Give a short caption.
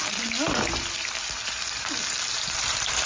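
Sliced onions sizzling steadily in very hot oil in a thick wok, just added to be browned.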